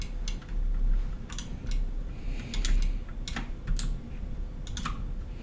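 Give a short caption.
Computer keyboard keys and mouse buttons clicking in short irregular runs, as numbers are typed into value fields.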